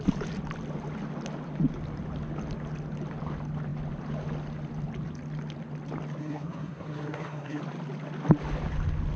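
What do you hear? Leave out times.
Water splashing and lapping against an inflatable kayak as it is paddled, with a few sharp knocks.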